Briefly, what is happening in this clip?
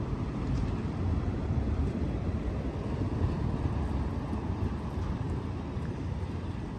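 Autorack freight cars rolling past in a steady low rumble, mixed with road vehicles driving by close at hand.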